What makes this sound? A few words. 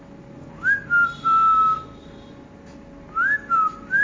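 whistling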